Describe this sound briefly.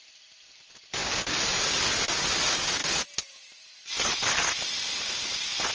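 Sandpaper pressed against a small brass nut spinning in a drill press chuck.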